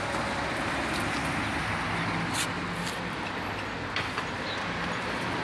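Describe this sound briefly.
Steady city road traffic, cars and buses passing on a multi-lane road with a low engine hum, broken by a few sharp clicks.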